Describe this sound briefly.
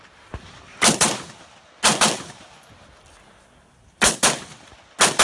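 Semi-automatic AR-style rifle firing through a course of fire.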